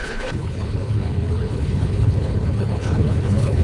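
Steady low rumble of an electric city tram running, heard from inside the passenger cabin. It starts about half a second in, after a brief moment of street sound.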